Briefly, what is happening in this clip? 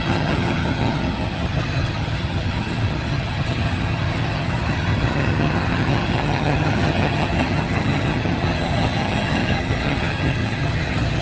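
Freight train of coal hopper cars rolling steadily past at close range, the wheels running on the rails.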